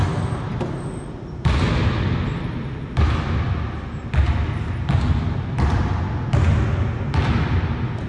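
Basketball dribbled steadily on a hardwood gym floor, about one bounce a second, each bounce echoing in the large hall.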